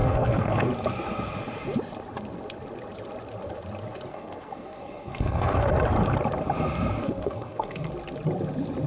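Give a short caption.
Scuba diver breathing through a regulator underwater.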